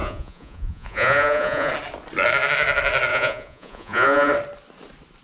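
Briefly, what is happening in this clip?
Ewes bleating: five loud, quavering calls in a row with short gaps between them, calling to be fed.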